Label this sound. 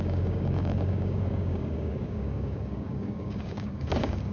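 bus engine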